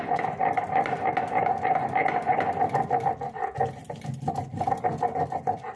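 Stone roller (nora) rubbed rapidly back and forth on a stone grinding slab (sil), grinding boiled raw-banana peel and green chilli into a paste. It makes a loud, continuous grating of stone on stone in fast repeated strokes.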